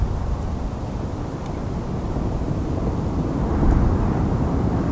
Metabolic Studio Sonic Division Archives:
Owens Lake Ambience. Sounds of low flying aircraft, insects and traffic from Highway 395. Recorded on Zoom H4N
14 September 2014, 13:00